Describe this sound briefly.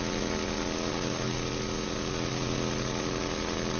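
A steady, low electrical buzzing hum with many overtones over a bed of hiss, holding unchanged throughout.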